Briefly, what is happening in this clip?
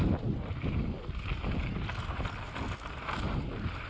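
Wind buffeting the microphone over the rumble and rattle of a mountain bike riding fast down a rough dirt trail, with irregular knocks over bumps.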